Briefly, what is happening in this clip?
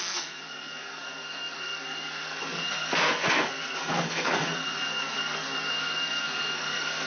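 Wire-feed (MIG) welder arc crackling and hissing as beads are laid on steel tubing.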